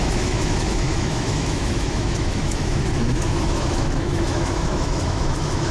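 Steady road, tyre and engine noise inside a moving car's cabin, cutting in abruptly just after the start.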